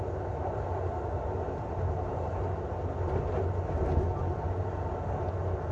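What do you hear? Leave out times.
California Zephyr locomotive's chord air horn sounding two long blasts.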